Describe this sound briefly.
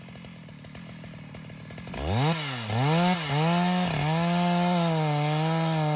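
Stihl MS 881 two-stroke chainsaw idling briefly.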